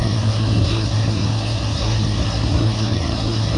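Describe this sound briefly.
Gleaner combine harvesting soybeans: a steady drone of its diesel engine and threshing machinery.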